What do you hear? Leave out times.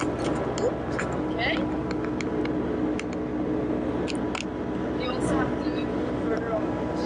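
Steady hum of a research trawler's engines and deck machinery, several held tones under indistinct voices.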